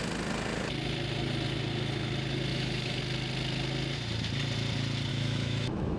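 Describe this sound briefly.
Walk-behind gas snowblower engine running steadily while clearing a snow-packed driveway, heard across several cuts. For the last part it gives way to a rough rumbling rush of wind and traffic noise.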